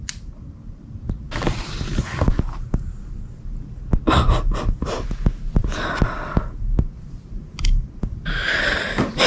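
Clicks and rustling of toiletries and plastic bottles handled in an open suitcase, with a loud breath or sigh about eight and a half seconds in.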